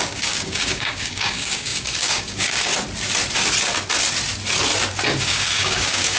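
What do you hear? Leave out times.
Plastic wrapping and paper crinkling and crackling in irregular bursts as a wrapped wooden case is unwrapped by hand.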